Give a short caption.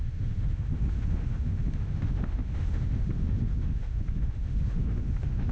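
Wind buffeting the microphone of a mountain bike descending fast on a rough dirt trail, with a steady low rumble and frequent clicks and rattles from the bike and tyres over rocks and roots.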